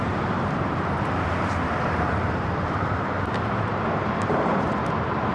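Steady distant road-traffic rumble, an even wash of noise with no single vehicle standing out.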